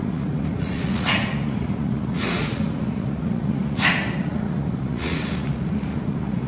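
A woman's sharp, hissing breaths, about one every second and a half, paced to her repeated one-arm kettlebell snatches. A steady low hum runs underneath.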